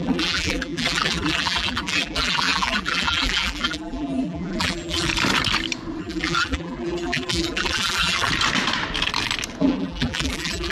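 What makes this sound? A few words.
plastic toys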